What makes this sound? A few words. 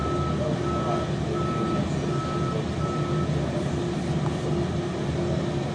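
gantry crane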